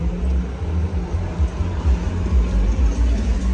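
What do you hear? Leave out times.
Street traffic: a car engine running close by over a deep, uneven rumble.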